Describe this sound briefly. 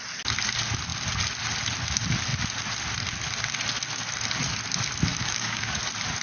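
Heavy rain falling: a steady hiss with a fine patter of drops.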